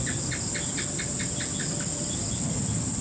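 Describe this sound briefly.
Steady high-pitched chorus of crickets.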